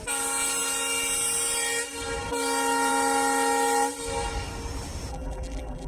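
Indian Railways diesel locomotive's horn sounding two long blasts with a brief gap between them, the second slightly louder. After them the locomotive's engine rumbles low as it moves off.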